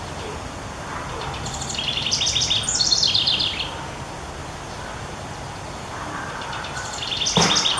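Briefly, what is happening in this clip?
House wren singing.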